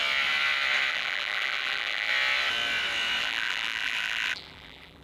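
Electric hair clippers running with a steady buzz while trimming around the jaw and sideburn; the buzz stops abruptly about four and a half seconds in.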